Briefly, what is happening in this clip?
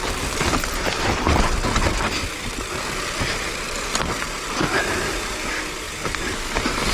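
Mountain bike ridden along a forest trail: continuous tyre and rolling noise with a low rumble and irregular knocks and rattles from the bike.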